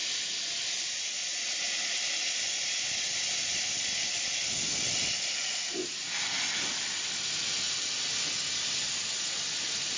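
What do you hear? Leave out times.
Bagnall saddle-tank steam locomotives releasing steam.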